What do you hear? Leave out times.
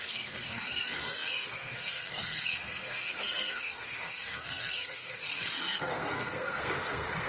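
A belt-driven grinding wheel grinding a steel dagger blade: a steady, harsh rasp.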